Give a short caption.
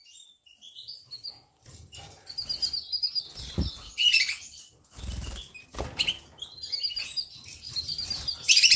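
Canaries chirping in short, rapid trills, with wing flutters and scattered sharp knocks.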